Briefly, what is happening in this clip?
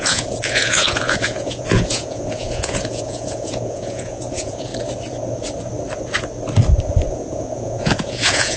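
Slime being squeezed and mixed in plastic piping bags: irregular sticky clicks, pops and crunchy crackling in bursts, with quieter stretches between.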